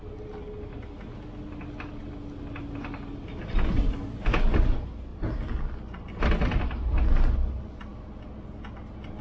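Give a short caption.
City bus in service: irregular clattering and knocking from inside the bus in two spells, over a steady low engine rumble.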